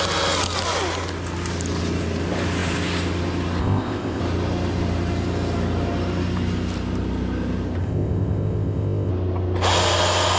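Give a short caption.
Husqvarna T542i battery top-handle chainsaw cutting in bursts.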